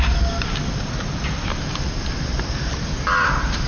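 Steady high-pitched drone of crickets, with soft knocks as the metal sev press is handled at the start and a brief animal call about three seconds in.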